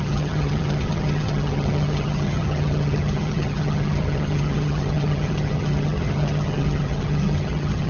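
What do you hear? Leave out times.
Stick-welding arc crackling and hissing steadily as a pass is run on the pipe, over the steady drone of a Lincoln Pipeliner 200D engine-driven welder running under load.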